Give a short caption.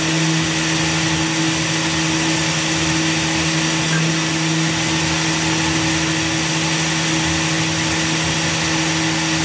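Tormach 440 CNC mill running steadily, a steady low hum with a higher tone over a hiss, as a chamfer tool traces the edges of the lettering in a brass blank.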